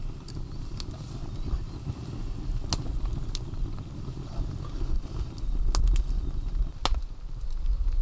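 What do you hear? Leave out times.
Split-log wood fire crackling in a stone fireplace.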